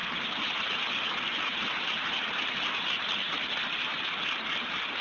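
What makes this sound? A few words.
applause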